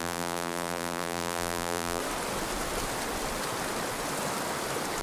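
Small pocket-water mountain creek rushing over rocks: a steady wash of running water.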